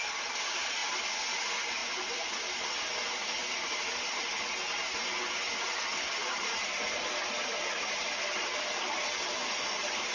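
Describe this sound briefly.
Large wheel-type band saw running and cutting wood, a steady hiss from the blade in the cut.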